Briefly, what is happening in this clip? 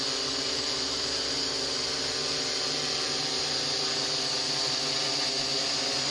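XAircraft X650 quadcopter's electric motors and propellers whining steadily while it hovers close by.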